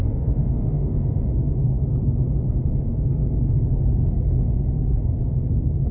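Steady low rumble of a car driving along a city street: engine and tyre noise at an even cruising pace.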